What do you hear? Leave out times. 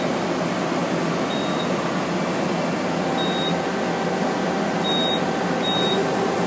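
Okuma LB-15II-W CNC turning center running under power: a steady machine hum and hiss.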